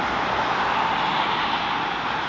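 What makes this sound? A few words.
road traffic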